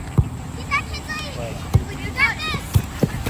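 High-pitched shouted calls from girls on a soccer field, a few short cries rising and falling, mixed with several short dull thumps, the loudest about half a second in.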